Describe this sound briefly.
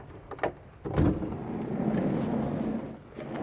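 Doors being shut and opened.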